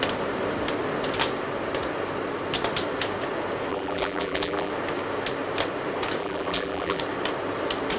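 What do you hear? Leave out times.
Assembly-line factory noise.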